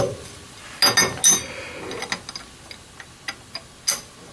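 Metal-on-metal clinks and light ticks from a threading die being handled and set in its holder: three sharp, ringing clinks about a second in, a few fainter ticks, then one more clink near the end.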